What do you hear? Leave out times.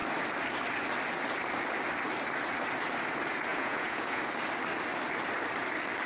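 Congregation applauding.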